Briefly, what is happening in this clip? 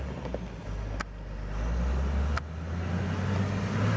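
John Deere 544G TC wheel loader's diesel engine running under load, its note rising and falling as the machine dumps and drives.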